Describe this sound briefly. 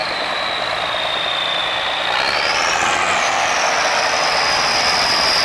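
Six-wheeled military cargo truck driving off across a dirt field.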